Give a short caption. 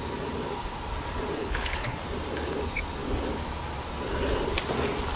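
Insects calling: a steady high-pitched hum.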